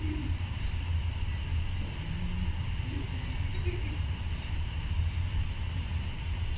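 Steady low rumble of a vertical wind tunnel's airflow and fans running continuously, holding a flyer aloft.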